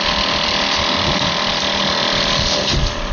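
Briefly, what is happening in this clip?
A steady mechanical hum of a running motor, with a few light knocks and handling sounds.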